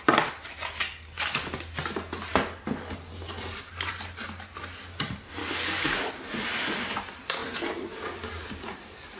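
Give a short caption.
Cardboard packaging being handled: flaps folded open and a cardboard insert slid out, with irregular scraping, rustling and knocks of cardboard on cardboard.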